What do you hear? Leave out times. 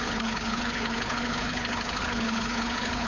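Tractor engine running steadily while the tractor drives along, a constant hum whose pitch wavers only slightly.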